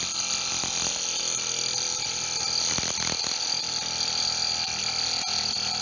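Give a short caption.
Slitting saw on a small CNC milling machine turning and cutting steadily into a metal block, a high whine over the low steady hum of the machine's motors.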